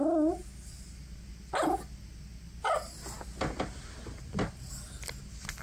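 Yorkshire terrier whining and crying, wanting a box of tissues she can't reach. A wavering cry of about a second comes first, then two shorter cries, followed by a few short, sharp clicks.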